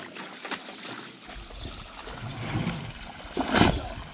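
Water trickling, with one louder brief noise about three and a half seconds in.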